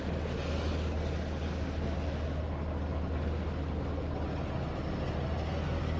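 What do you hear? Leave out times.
1942 GE 45-ton diesel-electric switcher's diesel engines idling with a steady low rumble.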